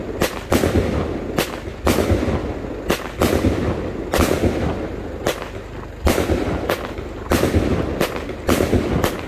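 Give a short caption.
A 49-shot medium-calibre Diamond Fireworks cake firing.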